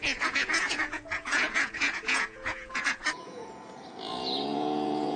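A flock of ducks quacking quickly over one another for about three and a half seconds, then a cow mooing once, long and drawn out, near the end.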